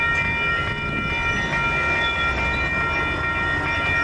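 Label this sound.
crossing bell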